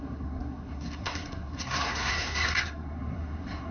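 Thin sheet-metal flashing pieces rattling and clinking as they are handled, for about a second and a half in the middle, with a sharper clink near the end of it, over a steady low background hum.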